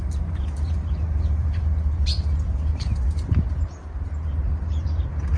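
Small aviary birds, finches among them, giving brief, scattered high chirps and calls, one louder chirp about two seconds in, over a steady low rumble.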